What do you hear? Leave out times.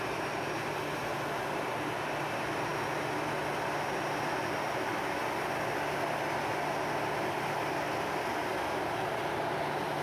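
Boeing 737-800's CFM56-7B turbofan engines running at low taxi power as the airliner rolls past, a loud steady rushing noise.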